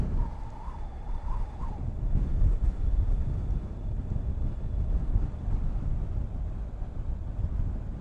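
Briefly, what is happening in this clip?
Wind rumbling on the microphone of a Honda NC750X motorcycle on the move, with the bike's running beneath it.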